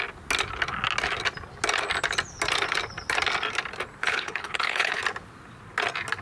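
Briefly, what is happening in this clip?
Glass marbles clicking and rolling through a wooden marble run: a rolling ball works the step mechanism that lifts a row of marbles up one step each, giving a dense, irregular clatter of small clicks and clacks.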